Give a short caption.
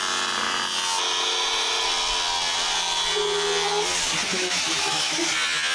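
Angle grinder with a cutoff wheel cutting through car-body sheet steel, a steady motor whine whose pitch shifts several times as the wheel's load changes.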